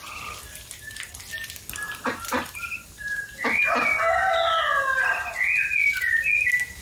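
Domestic ducks calling: short quacks and chatter, with a louder run of calls about three and a half seconds in. A few sharp knocks sound among the calls.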